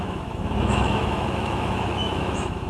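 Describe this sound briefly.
A motor vehicle passing by.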